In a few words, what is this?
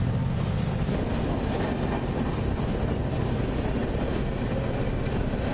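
freight train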